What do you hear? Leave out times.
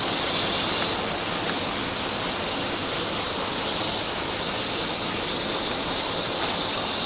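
Steady, high-pitched chorus of summer insects, with a couple of brief faint chirps.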